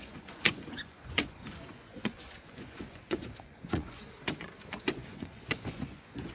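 Giant pandas biting and chewing bamboo: sharp, irregular cracks and crunches, roughly one every second or less.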